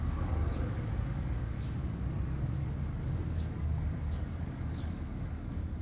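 Street ambience: a steady low rumble of traffic, with several short high bird chirps scattered through it.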